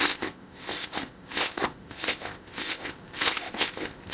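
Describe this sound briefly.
Hands squeezing and kneading slime and squishy toys in turn. First comes a dense crinkly rubbing as a squishy ball toy is squeezed.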